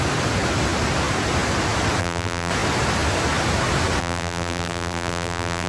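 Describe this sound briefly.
Steady rush of a spring-fed stream tumbling below a grist mill's overshot water wheel.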